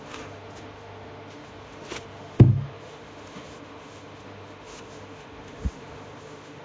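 White cardboard packaging of a Mac Studio box being handled: light taps and rustles, a dull thump about a third of the way in and a smaller knock near the end, over a steady low hum.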